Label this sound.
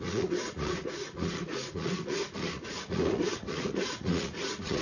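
hand saw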